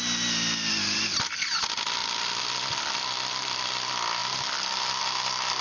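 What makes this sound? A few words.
impact driver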